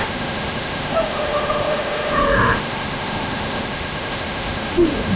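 House cat's long, drawn-out meow lasting about a second and a half, followed near the end by a short, lower call that falls in pitch.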